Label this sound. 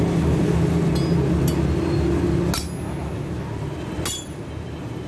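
meat cleaver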